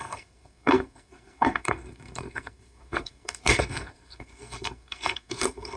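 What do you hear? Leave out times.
Handling clatter of plastic battery-module cases and a metal driver on the terminal screws: irregular clicks, scrapes and rubs.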